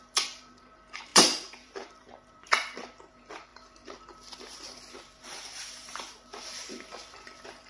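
Close-miked eating of fufu with okra soup: four sharp, wet lip smacks, the loudest about one and a half seconds in, with softer chewing and mouth sounds between them.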